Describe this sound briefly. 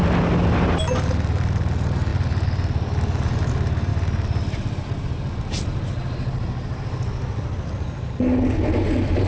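Motorcycle engine running steadily under way, with wind and road noise over the microphone.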